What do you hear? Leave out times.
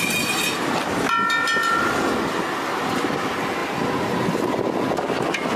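Steady background noise of traffic and a busy roadside food stall, with sharp metal clinks scattered through it from a spatula and spoons striking a flat iron griddle and steel spice tins.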